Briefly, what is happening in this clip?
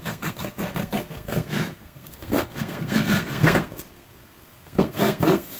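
Knife sawing back and forth through a fresh-baked loaf of bread, a run of rasping strokes through the crust.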